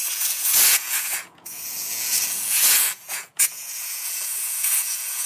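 Compressed air hissing, in loud spurts about a half and two and a half seconds in, then a steady hiss.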